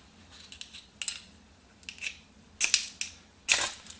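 A fire steel (ferro rod) scraped with a striker to throw sparks into a brass spirit burner of methylated spirits to light it: four short, sharp scrapes, the last two the loudest.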